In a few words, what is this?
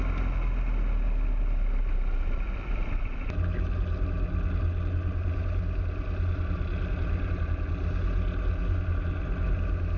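motorcycle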